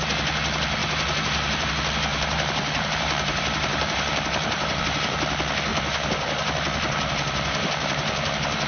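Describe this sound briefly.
Bell 47 helicopter's air-cooled piston engine running steadily at ground idle, with the main rotor turning.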